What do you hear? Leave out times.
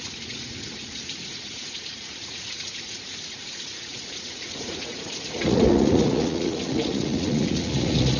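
Heavy rain pouring down steadily.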